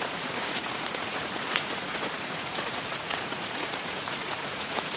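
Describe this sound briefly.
Steady rainstorm rain falling.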